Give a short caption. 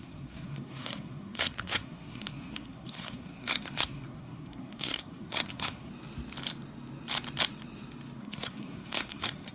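Plastic layers of a 7x7 puzzle cube being turned by hand: irregular sharp clicks and clacks, often in quick pairs or short clusters, over a faint steady low hum.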